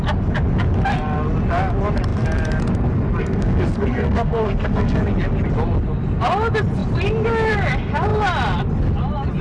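Car cabin road noise, a loud steady rumble, with voices talking indistinctly over it.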